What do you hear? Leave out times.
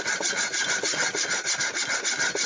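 Hand saw cutting through a wooden ash axe handle in quick, even strokes, in several bouts with short pauses.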